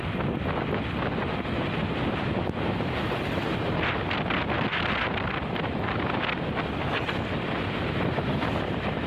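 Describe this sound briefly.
Wind rushing over the microphone of a camera on a moving motorcycle: a steady, loud rush with no pauses.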